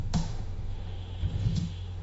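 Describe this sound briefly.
Typing on a computer keyboard: a few scattered keystrokes as a short terminal command is entered, over a steady low hum.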